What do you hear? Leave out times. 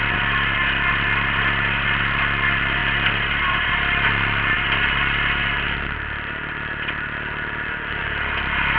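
Wheel Horse garden tractor running steadily under load as it pulls a single-bottom moldboard plough through soil, with clatter from the plough and hitch.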